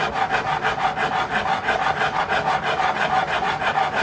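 A fret file rasping back and forth over a guitar's metal fret wire in quick, even strokes, rounding off the flat land left on the fret by leveling. This is a fret recrown. A faint steady tone runs under the strokes.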